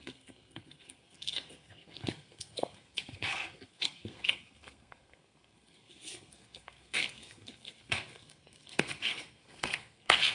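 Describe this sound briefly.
Close-up eating sounds of fried instant noodles being slurped and chewed, coming in irregular short bursts, with a fork now and then against the plate.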